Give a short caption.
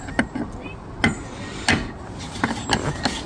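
A screwdriver turning a steel screw in a Unistrut joint coupler inside Unistrut channel, making scattered, irregular metallic clicks and ticks, a few of them sharper. The screw is being driven to lift the coupler up into the channel.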